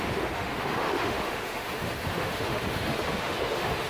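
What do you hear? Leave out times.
Water rushing and slapping along the hull of a small wooden sailing boat under way, with wind buffeting the microphone.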